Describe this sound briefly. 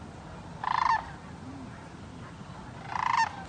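Sandhill crane flock calling.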